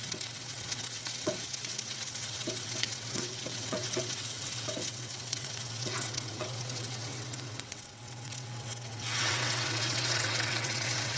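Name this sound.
frying pan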